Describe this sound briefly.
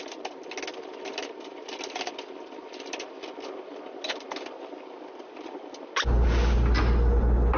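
Scattered light metallic clicks and taps of a hand wrench working the steering brake band and adjustment bolts on a John Deere 450 dozer.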